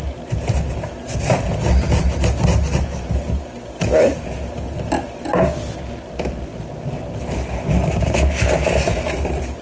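Small knife slicing through the packing tape on a cardboard box, with cardboard scraping and low handling thumps close to the microphone; one sharp knock about five seconds in, and the box flaps are pulled open near the end.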